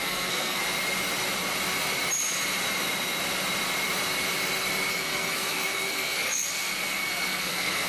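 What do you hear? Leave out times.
Steady machine noise in a dyno cell: an even rushing with a high steady whine, unchanging in pitch, and two faint clicks.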